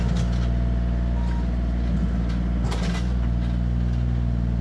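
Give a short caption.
Bobcat CT2025 compact tractor's diesel engine running steadily as the tractor drives off.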